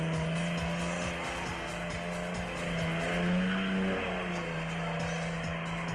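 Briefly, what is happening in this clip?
Chevrolet Opala engine held at high revs, its pitch wavering slightly, while the rear tyres spin and squeal as the car does donuts on asphalt.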